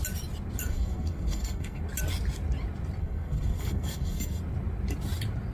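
A fork clinking and scraping against a salad bowl, with irregular sharp clicks as salad is stabbed and tossed, over a low steady hum.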